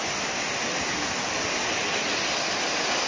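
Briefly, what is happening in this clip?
A roughly 20-metre waterfall pouring into its plunge pool: a steady rush of falling water.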